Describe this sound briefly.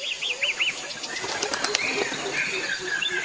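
Several songbirds chirping and trilling at once.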